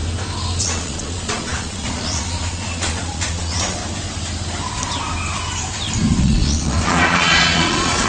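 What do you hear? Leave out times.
A rooster crowing in the last part.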